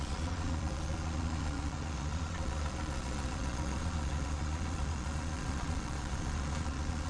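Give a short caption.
Tow truck engine running steadily while its winch pulls an overturned pickup back onto its wheels.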